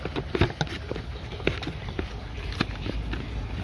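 Plastic screw-on pump head of a small handheld pressure sprayer being unscrewed from its bottle: scattered light clicks and knocks of plastic on plastic.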